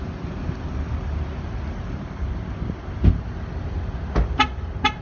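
Steady low traffic and wind rumble with a dull thump about three seconds in, then two short car-horn beeps about half a second apart near the end.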